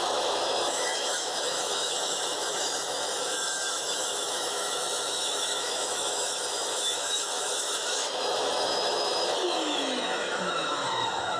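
Table saw running at speed while a pine batten is pushed over its half-raised blade, cutting a notch for a half-lap joint, with the hiss of the blade in the wood through most of it. About three-quarters of the way through, the saw is switched off and winds down, its pitch falling until it stops near the end.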